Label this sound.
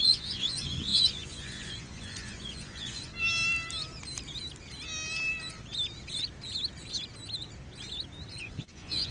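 kitten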